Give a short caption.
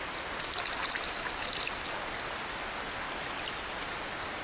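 Light rain falling on a pond.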